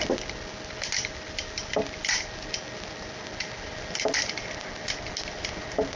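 Hard plastic toy parts clicking and tapping a handful of times, irregularly spaced and loudest about two seconds in, as the helicopter Zord's drop-down hook is worked loose, over a steady hiss.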